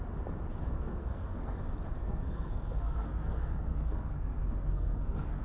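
Steady outdoor background rumble, low and even, with no distinct bird calls standing out.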